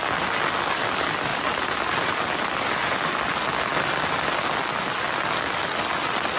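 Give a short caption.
Steady rain falling on a wide river's surface, an even hiss with no let-up.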